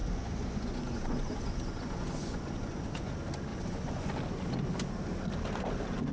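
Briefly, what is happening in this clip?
Cab interior of a 2002 GMC Sonoma ZR2 driving a rough trail: the 4.3-litre V6 runs with a steady low rumble under scattered knocks and rattles from the cab.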